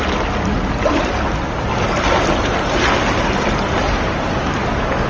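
Steady rush of wind and calm sea water washing among shoreline rocks, with a few faint ticks.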